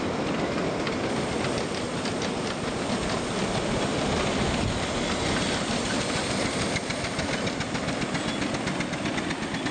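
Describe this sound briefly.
Miniature ride-on steam locomotives running past with trains of ride-on trucks: steam hiss and a rapid, even beat of exhaust and wheel clicks over the rails.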